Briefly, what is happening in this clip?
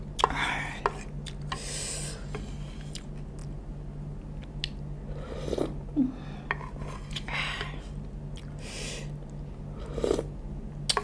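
Close-miked eating of a vegetable salad in sauce: a wooden spoon and chopsticks clicking and scraping in a bowl, spoonfuls of sauce slurped, and chewing, in scattered short bursts. A steady low hum runs underneath.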